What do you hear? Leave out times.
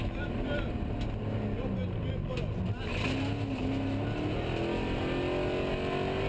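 In-cabin sound of a V8-engined BMW E36 rally car driven hard on a stage: the engine pitch repeatedly climbs as the car accelerates and falls back when it lifts or shifts, over steady road and tyre noise.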